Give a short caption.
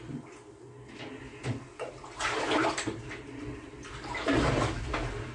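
Bathwater splashing and sloshing in a bathtub as a person splashes with his hands and shifts his body in the water: a string of irregular splashes.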